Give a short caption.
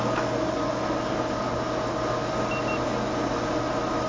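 Blommer chocolate melting tank's 5 hp sweep agitator drive running: a steady motor-and-gear hum with a few held low tones, turning the scraper paddles inside the vessel.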